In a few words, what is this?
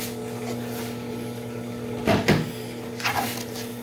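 edgebander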